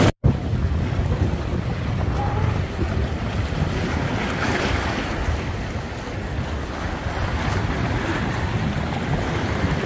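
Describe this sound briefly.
Motorboat under way: its engine running with a steady low hum under rushing wind and water.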